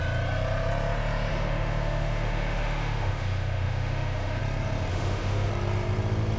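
ATV engine running steadily while riding, its pitch wavering a little with the throttle.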